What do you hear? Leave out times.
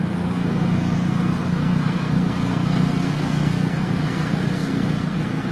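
Steady outdoor background noise, a low rumble under an even hiss.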